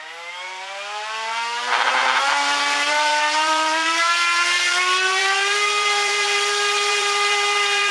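Turnigy H3126 1300 kV brushless motor spinning a roughly 10x5 propeller on a 3-cell battery, throttled up on a thrust stand. Its whine rises in pitch for about six seconds, holds steady at full throttle, then falls away near the end as it is throttled back. A rough, buzzy patch about one and a half seconds in, and again as it slows, is the out-of-balance prop wobbling before it straightens out.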